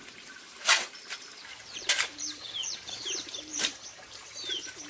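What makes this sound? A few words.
shovel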